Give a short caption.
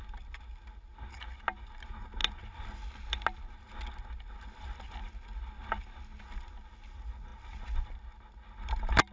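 Skis sliding and scraping through fresh snow on a downhill run, over a heavy low rumble with scattered clicks and knocks.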